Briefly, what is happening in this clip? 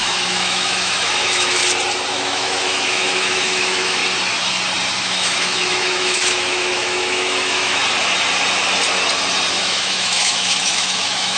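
Kenmore upright vacuum cleaner running steadily over shag carpet, its motor a continuous drone. Scattered crunches and crackles come through it as grit is sucked up from the carpet.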